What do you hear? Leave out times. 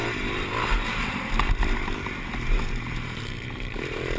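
Pit bike engine ridden hard on a dirt track, heard from on the bike, its revs rising and falling again and again as the rider opens and closes the throttle.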